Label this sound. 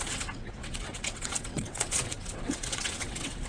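plastic bag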